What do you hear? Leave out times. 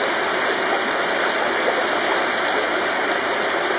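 Shallow river running over stones in a steady, even rush of flowing water.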